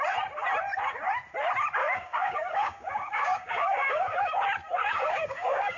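Pack of beagles baying in full cry on a rabbit's track: many dogs' voices overlapping in a constant run of short rising-and-falling yelps and bays.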